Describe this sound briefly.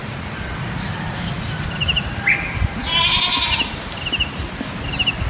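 Goats bleating faintly, about five separate bleats spread out.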